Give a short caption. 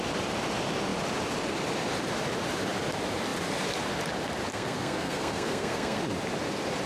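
Storm-surge waves from Lake Erie breaking over the shoreline and washing across pavement, a continuous rush of surf mixed with strong wind.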